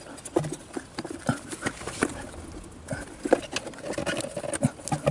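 Irregular small clicks and taps of hands handling carburettor parts and fittings on a Daelim VT 125 motorcycle as the carburettor is refitted.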